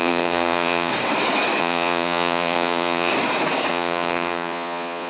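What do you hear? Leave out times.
Military helicopter noise.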